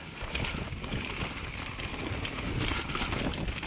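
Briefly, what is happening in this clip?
Mountain bike riding down a dirt singletrack: a continuous rumble of the tyres over dirt and roots, with frequent knocks and rattles from the bike and wind buffeting the microphone.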